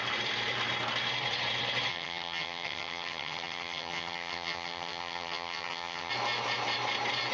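A drill press runs a 7/16-inch twist bit into the cast-iron housing of a Saginaw power steering gearbox. The motor hums steadily under the even noise of the bit cutting the iron.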